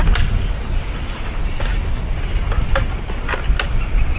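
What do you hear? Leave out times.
Camping gear being handled and packed up: scattered sharp clicks and knocks.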